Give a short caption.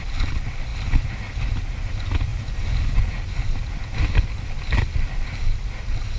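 Wind rumbling on the microphone and water lapping at a small boat's hull, steady throughout.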